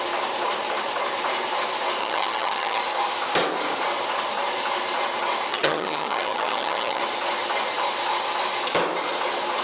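A forging power hammer runs with a loud, steady machine noise, and strikes the hot iron bar on its die three times with sharp single blows, about three and a half, five and a half and nine seconds in.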